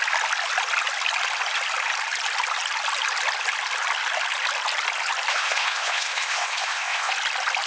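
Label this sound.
stream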